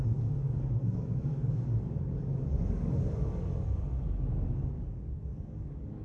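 Loud rushing and deep rumble of tall water-show fountain jets, fading in the last second or two as the jets die down.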